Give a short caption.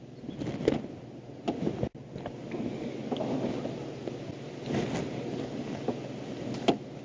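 Elephants feeding in the bush: rustling vegetation with scattered sharp cracks of branches snapping.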